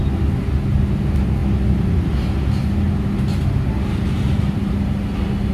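Steady low rumble with a constant hum, and a few faint ticks around the middle.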